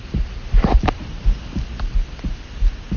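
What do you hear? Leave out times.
Heartbeat picked up by a smartphone's microphone pressed against the chest: a steady run of low thuds.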